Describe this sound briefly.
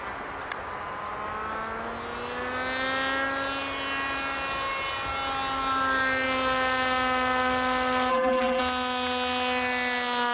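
Motor and propeller of a Depron foam RC F-22 Raptor model whining in flight.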